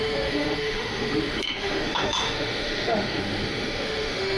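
Crockery and serving utensils clinking at a buffet: one sharp clink a little over one and a half seconds in, then two more close together about half a second later, over a murmur of voices.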